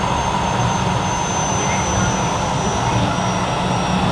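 Keio 7000 series electric commuter train running on the line, heard from inside the car: a steady rumble of wheels on rail and running gear, with a faint high whine slowly falling in pitch.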